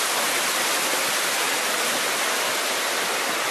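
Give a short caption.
Waterfall rushing steadily.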